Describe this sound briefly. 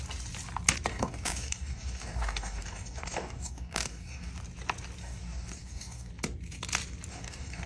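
Blocks of dyed gym chalk crushed by hand: a continuous soft crunching and crumbling, broken by irregular louder cracks as pieces snap apart.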